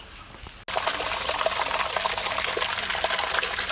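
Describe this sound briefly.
Small waterfall: a thin stream of water splashing down over rocks, heard close up as a steady, loud rush.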